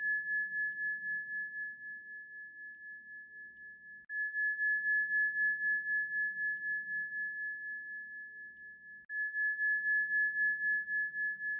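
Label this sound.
chime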